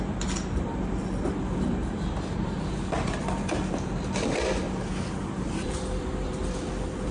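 A few light knocks as a glass reed diffuser bottle and its cardboard box are handled on a wooden table, the loudest about four and a half seconds in, over a low steady hum. Near the end, rustling of woven plastic shopping bags.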